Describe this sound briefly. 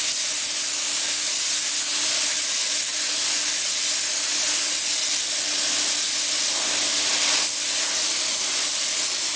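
Compressed-air paint spray gun hissing steadily as paint is sprayed onto a car body.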